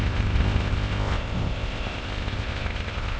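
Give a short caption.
John Deere 2755 tractor's four-cylinder diesel engine running steadily at low speed, heard up close.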